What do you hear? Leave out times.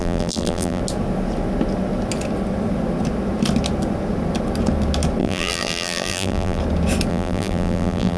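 Small parts and tools being handled on a workbench.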